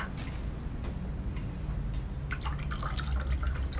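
A glass bottle and tumblers being handled to pour a drink: a brief clink right at the start, then a run of small clicks and trickling about two and a half seconds in as the drink begins to pour.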